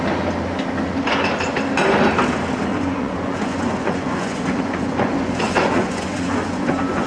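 Diesel engines of Caterpillar tracked hydraulic excavators running steadily at a low drone, with the scraping, crunching and clattering of concrete demolition rubble being worked by the buckets.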